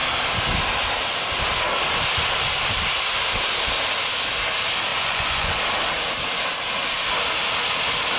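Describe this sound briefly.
Oxy-fuel cutting torch flame giving a loud, steady hiss as it heats rivets on a steel truck chassis rail.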